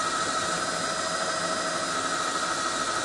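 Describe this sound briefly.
A steady hiss with a steady high whine, the engine noise of a news helicopter heard from inside it, unchanging throughout.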